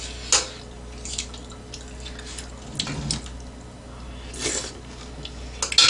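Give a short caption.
Chopsticks and a metal spoon clinking and scraping against a stainless steel pan of noodles.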